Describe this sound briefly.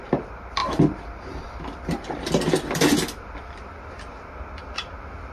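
Metal hand tools clinking and clattering as they are picked up and handled: a few separate knocks.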